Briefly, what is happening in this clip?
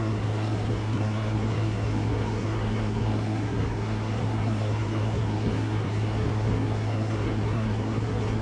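Allis-Chalmers 7095 tractor's diesel engine running steadily under load while chopping hay, heard close to its exhaust stack.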